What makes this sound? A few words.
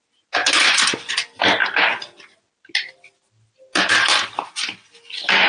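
playing cards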